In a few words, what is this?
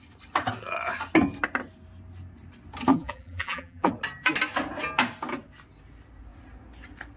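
steering rack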